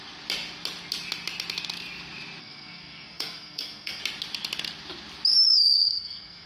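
Quick runs of sharp clicks and taps, as of a baby monkey handling and eating food. About five seconds in comes a short high-pitched squeak, falling slightly in pitch. The squeak is the loudest sound.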